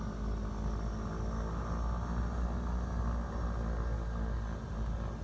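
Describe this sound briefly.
Engines and propellers of a small propeller airliner heard from inside the cabin: a loud, steady drone with propeller tones that waver a little in pitch now and then.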